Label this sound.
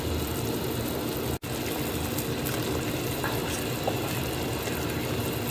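boiling soup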